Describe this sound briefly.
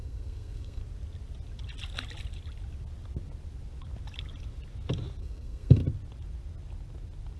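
Sit-on-top plastic kayak on the water.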